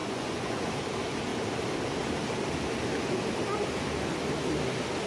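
A steady rushing noise, even throughout, with no distinct knocks, splashes or calls.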